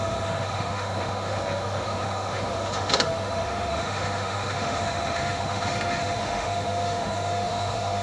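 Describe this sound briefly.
Jukebox record-changing mechanism running: a steady motor hum and whir.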